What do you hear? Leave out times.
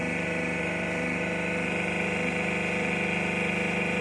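Hydraulic drum press running: the 5000-watt electric motor and pump of its power unit give a steady hum while the ram drives the press plate down onto a steel drum.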